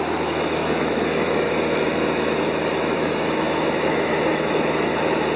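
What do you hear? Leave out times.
Light aircraft's engine and propeller drone heard from inside the cabin in flight: a steady, even hum with low tones under a broad rush of airflow noise.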